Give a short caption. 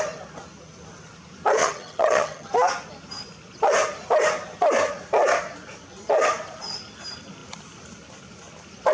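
An animal calling over and over.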